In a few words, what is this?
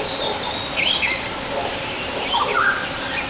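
bird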